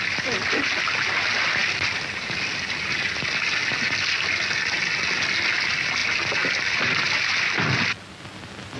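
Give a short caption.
Water splashing and sloshing in a shallow fountain pool as people thrash about in it, a dense rush of splashing that swells and eases in long stretches.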